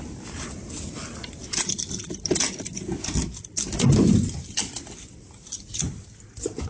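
Keys jangling on a keyring, then a key and handle working the lock of a metal door, with one heavy clunk about four seconds in as it unlatches.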